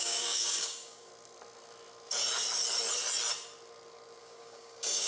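Wüsthof electric knife sharpener running with a steady hum while a chef's knife blade is drawn through its grinding slots. Each pass gives a loud hissing grind of about a second and a half, repeating every two and a half seconds or so.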